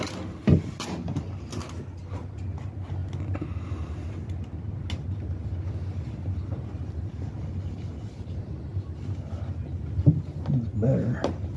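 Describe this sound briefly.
Scattered rustling, crinkling and rubbing of vinyl pinstripe tape as it is peeled, pressed and smoothed onto a truck fender with a paper towel, with short knocks and a steady low hum underneath.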